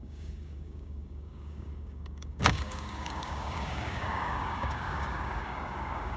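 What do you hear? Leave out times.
Car cabin noise while riding in slow traffic: a steady low rumble of engine and road.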